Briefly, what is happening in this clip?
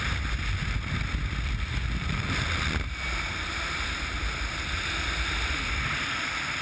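Jump plane's engine and propeller drone mixed with rushing air at the open door.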